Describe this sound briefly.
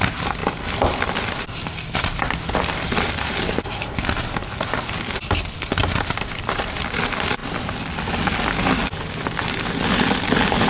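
Hands squeezing and crumbling reformed gym chalk, a steady crackling, powdery crunch.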